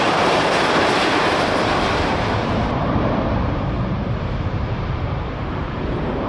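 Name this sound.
jet airliner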